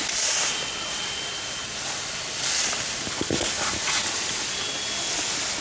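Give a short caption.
Steady background hiss with rustling and a few knocks from movement inside a fabric hunting blind.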